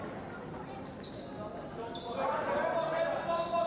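A basketball bounced on a gym floor, a few sharp thuds, with players' and spectators' voices in the hall that grow louder from about halfway.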